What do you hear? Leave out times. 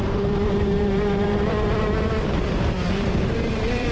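ROK Shifter kart's 125cc two-stroke engine at race pace, heard onboard. Its pitch climbs and drops over and over as it accelerates through the gears and brakes for corners.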